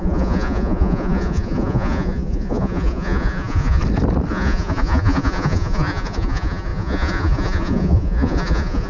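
Heavy wind rush over a handlebar-mounted action camera's microphone as a mountain bike rolls fast down a dirt trail, with constant small clatter and knocks from the bike over the rough ground.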